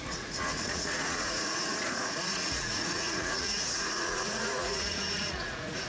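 Several dirt-bike engines revving hard as the bikes accelerate away from a standing start, the pitch climbing and dropping with gear changes. The engines are loudest from about half a second in until about five and a half seconds in, then ease off.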